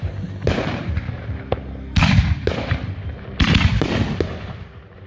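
Aerial fireworks bursting: a string of about eight sharp bangs at uneven intervals, the loudest about two seconds in and just before four seconds, each trailing off in a short echo.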